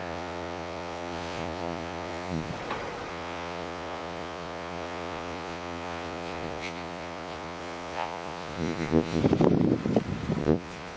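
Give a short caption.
Steady vehicle and wind noise.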